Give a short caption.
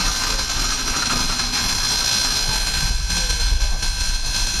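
Steam locomotive standing with steam hissing steadily over a low rumble.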